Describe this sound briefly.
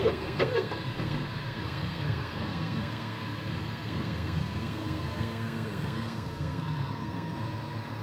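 UP BOX 3D printer at work: its stepper motors whine in tones that rise and fall and hold steady as the print head travels back and forth laying down the part, over a steady fan tone.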